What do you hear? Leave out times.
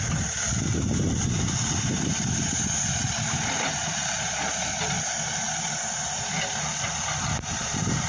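Backhoe loader's diesel engine running, a low rumble under a steady high hiss.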